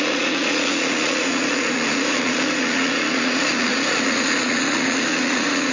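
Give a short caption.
A 2000 Ford Super Duty pickup's turbo-diesel V8 pulling a sled at full throttle.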